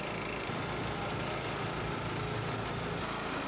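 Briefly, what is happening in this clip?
Small gasoline engine of a Valmetal Supercart feed cart running steadily.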